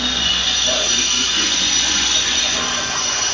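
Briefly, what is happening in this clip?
Radio-controlled model helicopter running, its motor and rotor giving a high steady whine.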